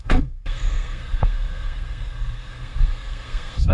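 A car door shutting with one sharp, loud thud, followed by a steady background hiss; a voice starts near the end.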